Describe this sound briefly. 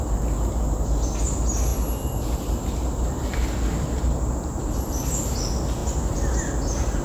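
Outdoor ambience: a steady low rumble under a continuous high-pitched insect drone.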